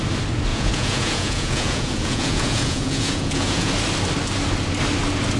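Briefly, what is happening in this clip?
Torrential rain and gusting wind beating on a moving car, heard from inside the cabin, over a steady low rumble from the car itself.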